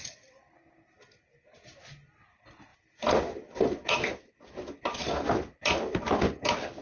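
A spatula stirring and scraping moringa root pieces and spices around a large aluminium pot, in irregular repeated strokes starting about three seconds in. Before that there is only a faint clink as crushed spices are tipped in.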